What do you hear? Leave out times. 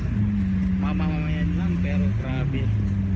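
Lamborghini V10 engine running at low revs close by.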